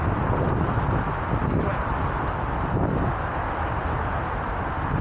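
Steady rumble of traffic on the bridge, mixed with wind buffeting the microphone.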